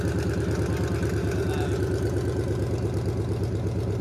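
2001 Ford F-150 engine idling steadily through long-tube headers with no catalytic converters and no mufflers, giving an open, rapidly pulsing exhaust note.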